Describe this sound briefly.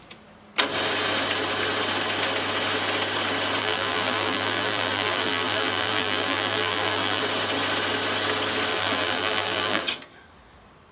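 Metal lathe starting up and running steadily with a low hum under a broad whirring noise, taking a turning pass on a small steel screw.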